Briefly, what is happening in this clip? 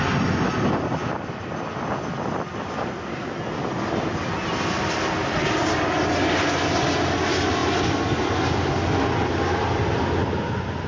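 Airbus A330-243 airliner on final approach, its two Rolls-Royce Trent 700 turbofans running with a steady jet rumble.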